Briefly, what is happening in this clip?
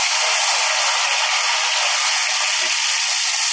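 Ghevar batter frying in smoking-hot desi ghee in a deep steel pan: a loud, steady, dense sizzle and crackle as the batter foams up. The ghee is kept very hot so the batter puffs and forms its lattice.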